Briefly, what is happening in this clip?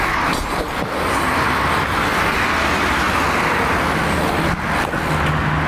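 BMX bike tyres rolling on asphalt and concrete, with steady wind rush over the handlebar-mounted GoPro microphone.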